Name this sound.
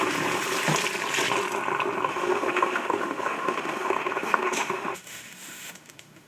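pouring water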